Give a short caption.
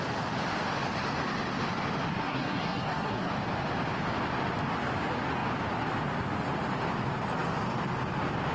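Boeing 777-300ER's GE90 turbofans passing low overhead on final approach.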